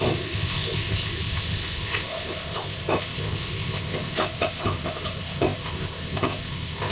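Stir-frying in a wok over a gas flame: food sizzling while a metal utensil scrapes and clanks against the wok every second or so, over a steady low rumble.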